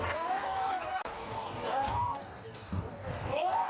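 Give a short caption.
A basketball bouncing on a hardwood gym floor during play, with players' voices calling out, all echoing in a large sports hall.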